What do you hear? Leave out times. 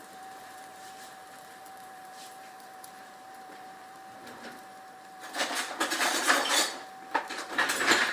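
A spoon and other kitchen utensils clinking and scraping against a flat tawa griddle and a bowl, in several short bursts, over a faint steady hum.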